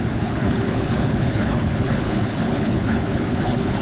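Steady rushing noise with an uneven low rumble, typical of wind buffeting the microphone on a small boat moving across the water.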